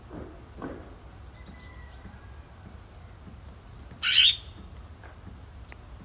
Soundscapes > Nature
Young blue Jay, hammering and car noise 08/18/2023
Blue Jay, hammering and car noise
animal, bird, blue-jay, farm